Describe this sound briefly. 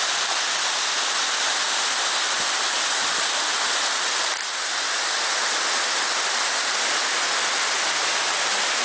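Steady rush of water from a rocky stream cascading over boulders below a waterfall.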